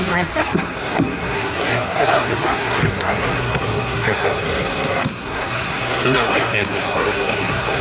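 Indistinct chatter of several people over a steady hum, with a few sharp knocks and rustles from a cardboard coffee carton being handled.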